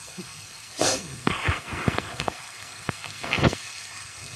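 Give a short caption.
Steel spatula scraping and knocking against a kadhai as a thick spiced masala paste is stirred and fried in oil. The strokes come irregularly.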